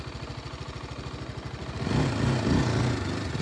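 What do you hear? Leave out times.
TVS Apache RTR 310's 312 cc single-cylinder engine, heard on board while riding.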